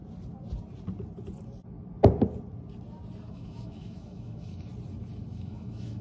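A pump soap dispenser set down on a stone countertop: one sharp knock about one and a half seconds in with a smaller one just after, over light rustling of a cleaning cloth and a low steady hum.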